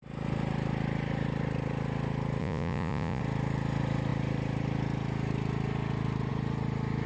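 Tracked all-terrain wheelchair's drive motor running steadily as the chair crawls through deep mud, a constant low mechanical hum.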